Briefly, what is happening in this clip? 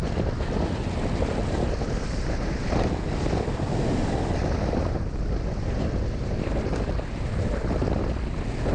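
Steady rush of airflow over a camera mounted on a hang glider in flight. The wind buffets the microphone with a loud, deep rumble.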